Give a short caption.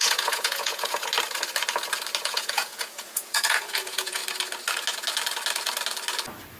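Confirmat screws being driven into the chipboard of a subwoofer box with a screwdriver bit. A small motor whines faintly, its pitch dipping and rising, over many rapid clicks.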